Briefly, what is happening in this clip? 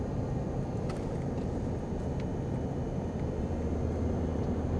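Steady rumble of a moving vehicle, engine and road noise, with a few faint ticks.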